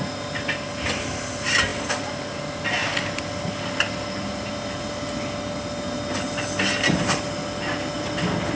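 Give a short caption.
D51 200 steam locomotive: a steady hum under scattered metallic clanks and a few short bursts of hiss.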